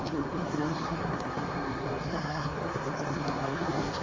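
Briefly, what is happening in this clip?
Outdoor background noise with small birds chirping and calling in short, high notes.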